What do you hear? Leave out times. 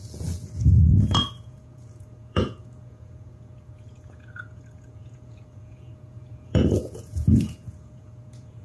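Glass measuring jug and ceramic teacup clinking and knocking on a table.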